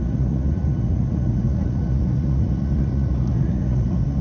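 Inside the cabin of a Boeing 737-800 climbing after takeoff: its CFM56-7B turbofan engines give a loud, steady roar, with a few faint steady whining tones above it.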